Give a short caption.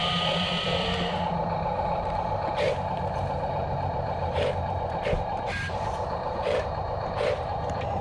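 Huina RC dump truck tipping its bed.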